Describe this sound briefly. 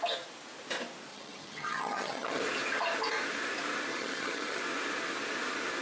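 Bosch dishwasher drain pump repeatedly starting and stopping, with water gurgling and sloshing in the sump in short bursts. The bursts come in three clusters.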